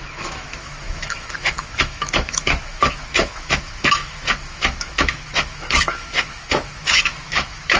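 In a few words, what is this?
mortar and pestle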